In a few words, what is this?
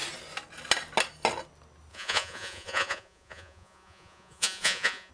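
dishes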